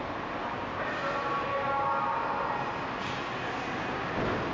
L'Aquila, Centro comm. L'Aquilone - 2017-06-08 04-L'Aquilone